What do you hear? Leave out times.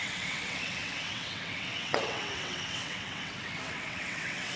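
Several RC cars on the track, their motors whining up and down in pitch as they accelerate and slow through the corners.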